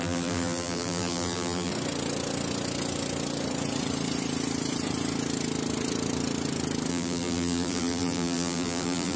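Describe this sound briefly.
A small river boat's engine running steadily while the boat is under way, with a broad rush of wind and water under it.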